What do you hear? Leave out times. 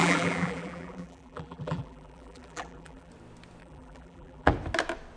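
Countertop blender running at high speed, puréeing leafy greens with liquid.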